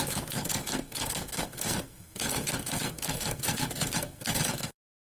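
Typewriter typing: a rapid, uneven run of key strikes with a short pause about halfway through, stopping abruptly a little under a second before the end.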